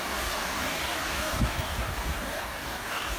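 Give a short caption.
Seaside ambience: a steady wash of small waves at the shore.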